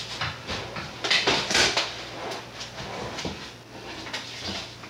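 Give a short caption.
Hands working masking tape inside an empty wooden cabinet box: rustling and scraping.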